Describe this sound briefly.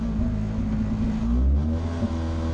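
Renault Clio F2000 race car's engine heard from inside the cockpit.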